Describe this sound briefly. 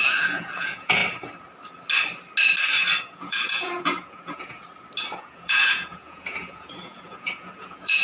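A spoon clinking irregularly against a plate and a glass jar as chopped green chillies are spooned into the jar.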